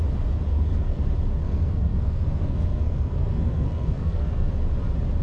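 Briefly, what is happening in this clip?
Volvo FH 460 truck on the move: a steady low rumble of its 13-litre six-cylinder diesel engine together with road noise, holding an even level throughout.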